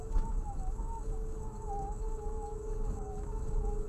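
Car cabin rumble while driving slowly on a rough gravel track. Over the rumble sit a steady hum and a thin whine that wavers up and down in pitch.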